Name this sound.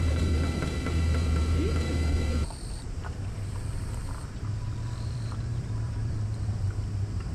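gas stove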